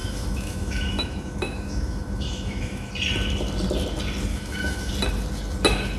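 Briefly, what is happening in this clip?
Glassware clinking as a small glass conical flask knocks against a glass funnel while the sonicated CNT dispersion is poured.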